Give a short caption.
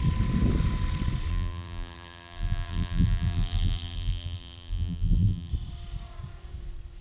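450-size radio-controlled helicopter flying.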